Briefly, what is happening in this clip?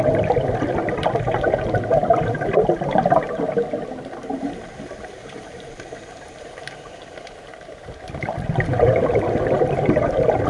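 A scuba diver's exhaled air bubbling out of the regulator, heard underwater.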